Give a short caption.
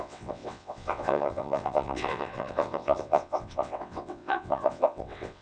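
Roosters clucking in quick runs of short, repeated calls.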